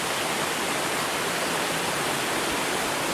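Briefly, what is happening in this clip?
Silvermine Waterfall cascading down a rock face into a pool, a steady rush of water.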